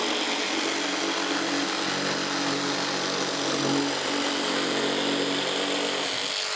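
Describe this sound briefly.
Festool PS 300 jigsaw running steadily as it cuts tight curves through a 28 mm laminate worktop with a chipboard core.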